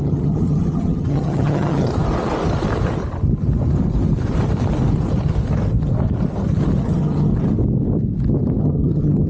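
Wind rushing over a skier's camera microphone during a fast downhill run, mixed with the skis sliding and scraping over packed snow.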